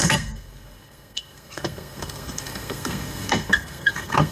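Pry bar working nails loose from an old window's nailing flange: sharp metal clicks and knocks, the loudest just after the start, then a quick run of several more about three to four seconds in.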